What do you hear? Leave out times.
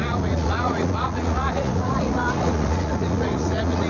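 Sportfishing boat's engines running at speed, a loud steady low drone, with the rush of water from the hull and wake.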